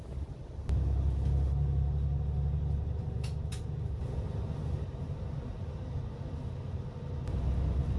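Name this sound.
bus engine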